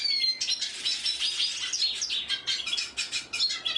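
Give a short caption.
Caged songbirds singing: a long run of varied whistles, rising and falling slides and rapid chirps, broken by a few short pauses.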